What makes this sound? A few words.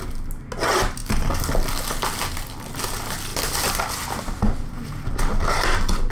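plastic wrapper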